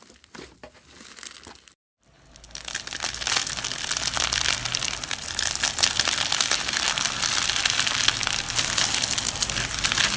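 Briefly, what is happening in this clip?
Hands pressing slime: a purple iceberg slime's dried crust crackles with dense, fast clicks.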